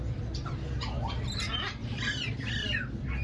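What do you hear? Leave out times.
Parrots squawking, many short rising and falling calls in quick succession that overlap one another.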